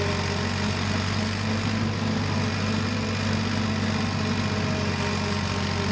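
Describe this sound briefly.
Ford diesel tractor engine running steadily under load, driving a PTO rotary cutter through tall grass.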